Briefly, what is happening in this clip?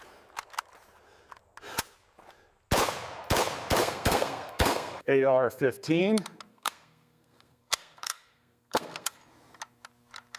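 AR-15-style rifle gunfire.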